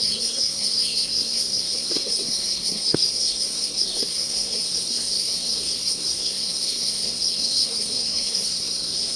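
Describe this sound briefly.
Loud chorus of insects.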